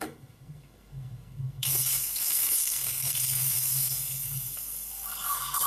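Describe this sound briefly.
A few sharp clicks.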